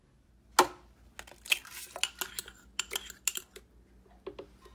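Kitchenware clattering at a blender jar as ingredients are added: one sharp knock about a second in, then a quick run of clinks and taps, with a few more near the end.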